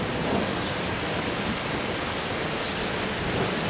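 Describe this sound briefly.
Steady rain falling.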